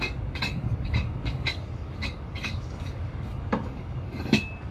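Sharp metallic clinking strikes repeating about twice a second, over a low steady rumble.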